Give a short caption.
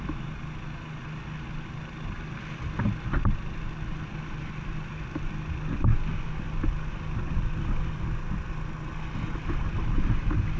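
River water sloshing and lapping against a small inflatable boat as it is pushed through a shallow current by hand. Several irregular thumps and knocks stand out above the steady water noise.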